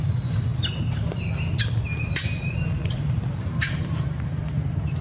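A handful of short, sharp high-pitched animal squeaks and squawks, one at a time a second or so apart, over a steady low hum.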